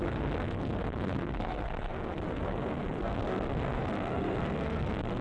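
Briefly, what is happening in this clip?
FPV quadcopter's brushless motors and propellers, heard from the drone's own onboard feed: a loud, steady rush of prop wash and wind under a motor whine that rises and falls in pitch with the throttle.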